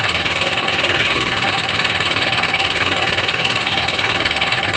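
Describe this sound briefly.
Small engine aboard an outrigger fishing boat, running steadily at idle with no change in speed.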